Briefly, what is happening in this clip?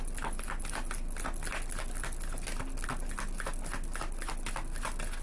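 A deck of tarot cards shuffled by hand.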